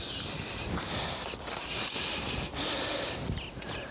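Rustling and soft scraping of soil and leek leaves as leeks are loosened with a garden fork and pulled from a raised bed, with a few light knocks.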